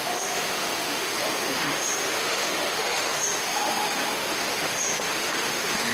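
Outdoor forest ambience: a steady hiss with a bird repeating one short high note about every second and a half, and a few faint rustles.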